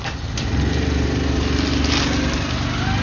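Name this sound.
motor vehicle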